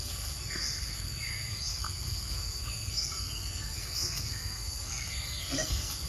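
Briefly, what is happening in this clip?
Outdoor nature ambience: a steady high drone of insects.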